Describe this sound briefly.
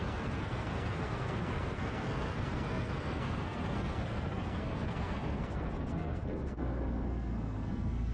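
Car driving, heard from a camera mounted outside on the fender.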